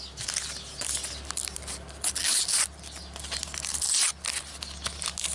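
Sticker packets being torn open and handled by hand: a few short rips of the wrapper, about a second apart, with crinkling and rustling of the wrappers and stickers.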